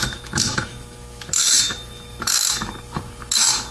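Ratchet wrench clicking in about five short bursts, roughly one a second, as bolts are run down snug by hand.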